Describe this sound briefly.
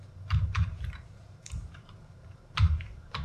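Computer keyboard being typed on: a few irregular, scattered keystrokes with short pauses between them.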